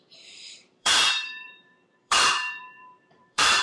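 Two metal saucepans banged together like cymbals: three loud clangs about 1.3 seconds apart, each ringing on with a few clear metallic tones that fade over about a second.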